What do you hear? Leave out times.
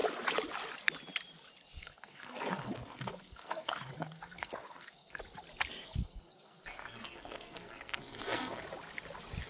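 Canoe paddle strokes close by: irregular splashes, drips and gurgles of water off the blade against the hull.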